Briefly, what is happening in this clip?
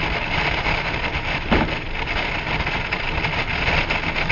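Steady wind and road noise from riding a Honda Gold Wing motorcycle with a trailer at cruising speed, picked up by a camera on the trailer. One sharp click comes late on.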